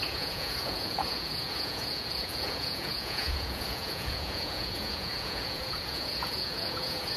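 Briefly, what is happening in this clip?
Crickets chirping in a steady, high-pitched, rapidly pulsing trill that never lets up, over a steady background hiss.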